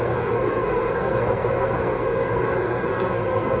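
Steady low background hum of room noise, with no speech and no distinct events.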